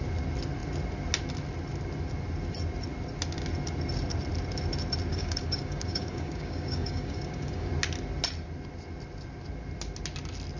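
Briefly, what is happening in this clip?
Small metal parts clinking and jangling in the hands: a battery terminal clamp, nut and bolt and a pair of locking pliers handled on the top of a car battery, with scattered sharp clicks and taps and short runs of ringing metallic clinks.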